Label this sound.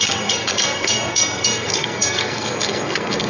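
crossing bell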